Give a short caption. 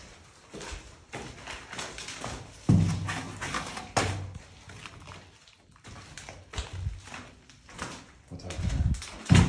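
Footsteps scuffing and knocking irregularly over a debris-strewn hard floor in a small, echoing room.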